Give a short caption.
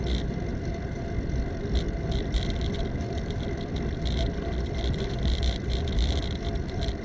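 Riding noise from a bicycle on a paved path: steady wind rush and road rumble on the camera's microphone, with scattered light rattling clicks.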